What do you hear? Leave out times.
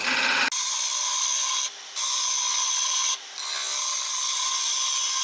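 Bowl gouge cutting inside an acacia bowl spinning on a wood lathe.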